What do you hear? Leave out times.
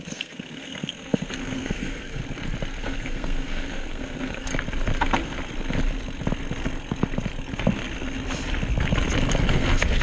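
Cannondale Habit 3 carbon mountain bike ridden fast down a dirt singletrack: tyres rolling over dirt and roots, with the bike clattering and rattling over the bumps and wind rumbling on the camera microphone.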